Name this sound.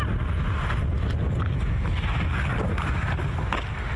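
wind noise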